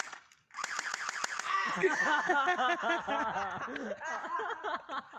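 A young person's voice making a rapid string of wordless pitched syllables, each rising and falling, about five or six a second.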